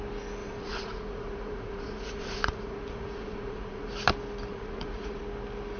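Magic: The Gathering cards being slid one by one from the front to the back of a small stack held in the hands: a few short flicks and snaps of card stock, the sharpest a little past halfway, over a steady low electrical hum.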